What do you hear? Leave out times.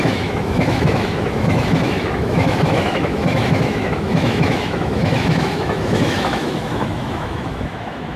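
Electric locomotive-hauled SBB passenger train passing through at speed: its wheels clatter over the rail joints in regular paired clacks, swelling as the coaches go by and fading as the train moves away.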